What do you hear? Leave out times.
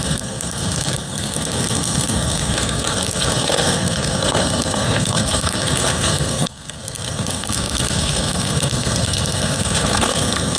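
Dry grass burning: a steady hiss with many small crackles and pops.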